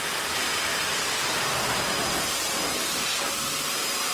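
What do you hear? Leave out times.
Pet grooming dryer blowing air on a dog's coat: a steady rush of air with a thin high whine from the motor.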